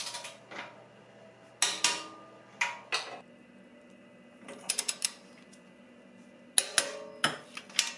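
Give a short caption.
Hand tools clinking and clanking on metal bolts and the motorcycle frame during installation: an irregular series of sharp metallic knocks and rattles, some ringing briefly.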